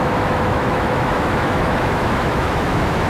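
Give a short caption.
Steady rush of air and fan noise on an E-flite Viper 70 mm electric ducted-fan RC jet in flight.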